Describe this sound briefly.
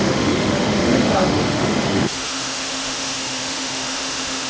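Textile factory machinery running.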